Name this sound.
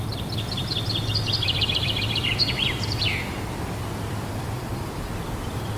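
songbird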